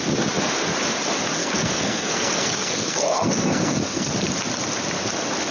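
Heavy thunderstorm rain pouring down on a paved street, a dense steady hiss, with a few brief low rumbles mixed in.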